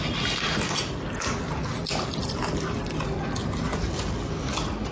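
A person eating fast: biting and chewing food, with sharp clicks and smacks, most of them in the first two seconds, over a steady low background noise.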